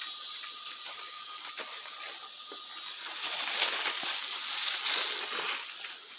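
Rustling and scraping of cut weeds and dry leaves over bare dirt, with scattered small crackles, louder in the second half. A faint steady high whine runs under the first half.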